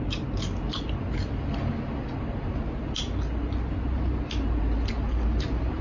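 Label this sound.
chewing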